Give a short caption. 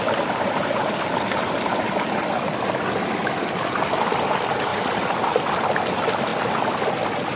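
Steady, even rushing background noise with no distinct events, like room hiss.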